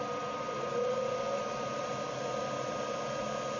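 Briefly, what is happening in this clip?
Silverson L5M-A high shear laboratory mixer running steadily with its workhead spinning in a beaker of water.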